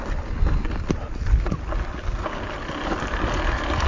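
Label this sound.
wind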